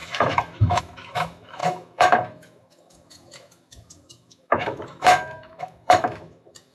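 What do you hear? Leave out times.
Cut sweet potato fries clattering as they are tossed in an air fryer basket to coat them with oil and salt, in about five short bursts with pauses between.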